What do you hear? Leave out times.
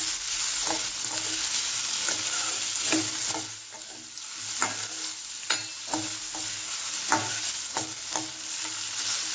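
Chopped onions and green capsicum sizzling in hot oil in a stainless steel kadai as they are sautéed, stirred with a metal slotted spoon that scrapes and knocks against the pan now and then over a steady hiss.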